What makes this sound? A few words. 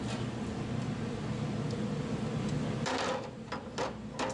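cookware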